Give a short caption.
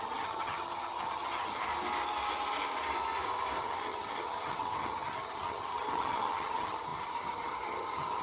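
Märklin gauge 1 BR 80 model steam locomotive running around its track: the steady whir of its electric motor and gears, with the wheels running on the metal rails.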